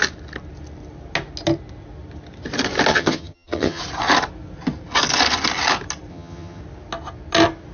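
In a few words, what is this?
keychain parts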